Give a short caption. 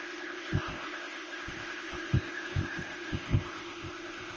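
Steady hum and hiss of room tone, likely a running fan, with scattered soft low thumps of handling.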